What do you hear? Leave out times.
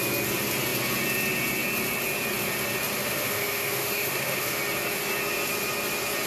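Heavy-duty 10 hp pulverizer with its cyclone blower running steadily, grinding grain fed from the hopper: a loud, steady rushing noise with a constant hum and a high whine.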